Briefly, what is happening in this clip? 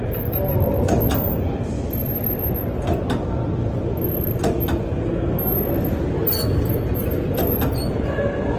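Cable machine in use during single-arm cable lateral raises: irregular clicks and metallic clinks from the weight stack and pulley over steady background noise.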